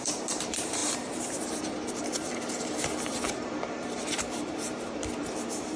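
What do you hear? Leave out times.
Trading cards handled by hand: crisp clicks, snaps and rustles as a holographic Pokémon card is slid into a thin plastic card sleeve.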